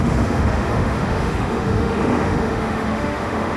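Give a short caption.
Wheel loader's diesel engine running with a heavy, steady rumble.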